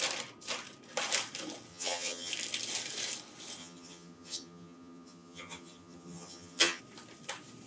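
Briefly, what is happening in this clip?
Plastic packaging crinkling and rustling in the hands as a hard disk is unwrapped from its clear plastic wrap and anti-static bag. It comes in irregular bursts of crackling.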